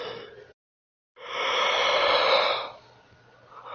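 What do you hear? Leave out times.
A person's yawn.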